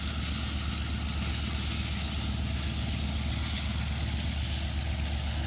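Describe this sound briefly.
Steady engine noise of a motorcycle idling while a diesel-hauled passenger train runs past.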